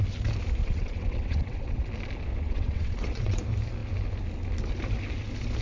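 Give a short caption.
Mountain bike descending a rough, muddy trail at speed, heard through a GoPro's microphone: a heavy low rumble of wind and jolting, with scattered clicks and knocks from the bike rattling over the ground.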